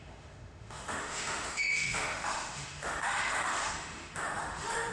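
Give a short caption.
Table tennis rally: the celluloid-type ball ticking off the bats and bouncing on the table in an irregular series of sharp clicks, each with a short echo from the bare concrete hall.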